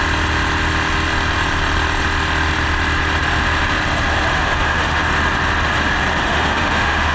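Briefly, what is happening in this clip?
Honda Super Cub C125's single-cylinder four-stroke engine running steadily at cruising speed, mixed with wind and road noise.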